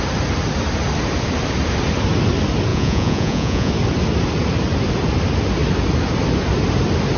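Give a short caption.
Sunwapta Falls: a large volume of river water crashing over the falls and churning through the rapids above them, a loud, steady rushing.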